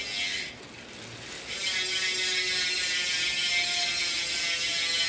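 DT Swiss 370 rear hub with a 54-tooth star ratchet freewheeling as the wheel spins: a steady, fine ratcheting buzz. It drops out for about a second shortly after the start, then returns louder and holds steady.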